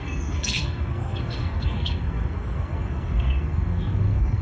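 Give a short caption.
Budgerigars chirping in short, scattered high chirps.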